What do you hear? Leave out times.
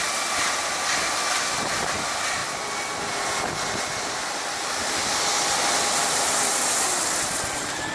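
Dump-trailer truck's engine running at raised revs to work the hydraulic hoist as the bed tips.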